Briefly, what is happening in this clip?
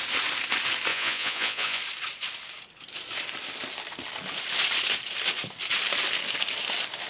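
Aluminium foil crinkling loudly as it is pulled off the roll, cut and folded tightly around a flatbread-wrapped fish.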